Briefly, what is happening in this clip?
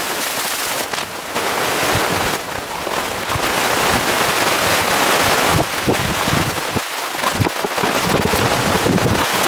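Splitboard moving over snow.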